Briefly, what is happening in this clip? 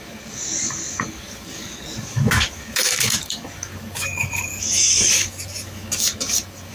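A paintbrush working acrylic paint.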